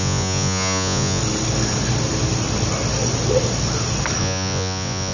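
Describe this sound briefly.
Insects in the evening.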